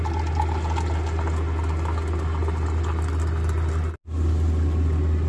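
Water boiling for tea, a bubbling hiss with small ticks over a steady low hum. The sound breaks off for a moment about four seconds in.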